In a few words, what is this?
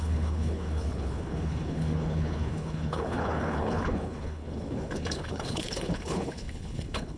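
chairlift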